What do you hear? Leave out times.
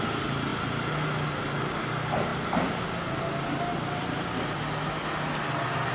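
Seibu 30000-series electric train pulling away along the platform, its traction motors giving a steady low hum and a steady higher whine.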